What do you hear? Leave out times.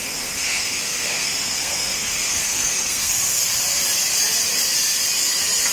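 Steady hiss of an oxy-acetylene cutting torch's gas flow at the nozzle.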